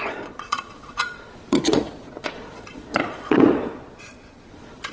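Screwdriver and metal saw parts clinking and knocking on a workbench as the blade guard of an old Rockwell 368 circular saw is unscrewed and lifted off. A string of separate clinks and knocks, the loudest about three and a half seconds in.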